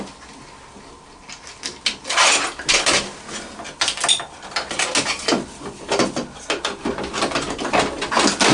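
Scattered plastic clicks, knocks and rustles from the casing and ribbon cable of an Epson WF-R5690 printer being handled while the control-panel and scanner assembly is put back in place. It is nearly silent for the first second and a half, and there is a louder knock near the end.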